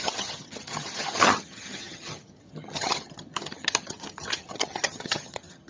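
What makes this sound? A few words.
plastic packaging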